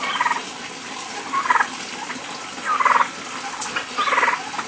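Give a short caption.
Heritage turkeys calling.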